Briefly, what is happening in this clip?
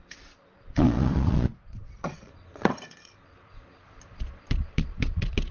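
Two brief hisses.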